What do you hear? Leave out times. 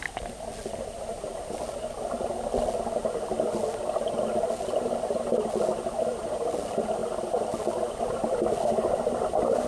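Steady muffled bubbling and crackling of pond water heard underwater through a waterproof camera housing.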